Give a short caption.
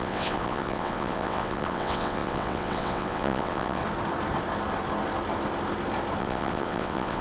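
Tractor diesel engine idling steadily, with steel tow-chain links clinking and rattling several times as the chain is handled.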